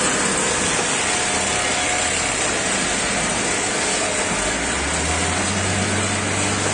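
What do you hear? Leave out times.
Steady, loud machinery noise of a fertilizer bagging line and its inclined belt conveyors running, with a low motor hum that comes and goes.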